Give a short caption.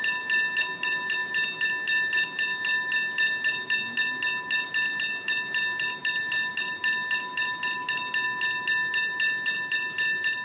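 Level crossing warning bell ringing continuously with rapid, even strokes, signalling that the crossing is active for an approaching train.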